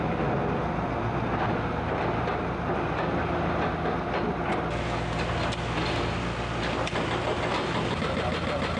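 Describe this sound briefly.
Diesel engines of earthmoving machinery such as an excavator and tractors running at a roadworks site.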